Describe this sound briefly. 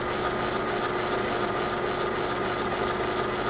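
Small metal lathe running with a steady motor hum while a tool turns down a metal shaft.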